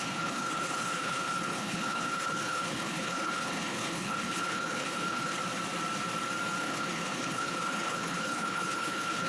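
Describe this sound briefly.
2005 Chevy Uplander's 3.5-litre V6 idling steadily, with a steady high-pitched whine over the engine noise.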